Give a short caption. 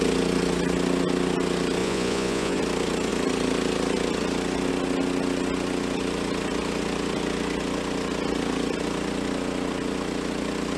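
Small gasoline engine of a portable band sawmill running steadily under load as the mill head is pushed along a red oak log, its band blade cutting.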